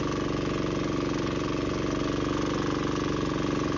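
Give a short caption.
Outrigger fishing boat's engine running steadily at speed, with water rushing past the hull.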